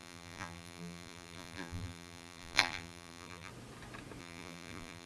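A few faint clicks of a metal fork against a ceramic plate as a fry is picked up, the sharpest about two and a half seconds in.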